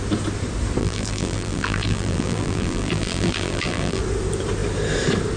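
A handful of faint clicks and taps as a removed windscreen wiper arm is handled and laid down on the windscreen and plastic cowl.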